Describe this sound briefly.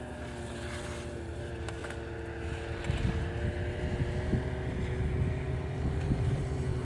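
Slalom skis scraping and hissing on firm spring snow through a series of quick turns.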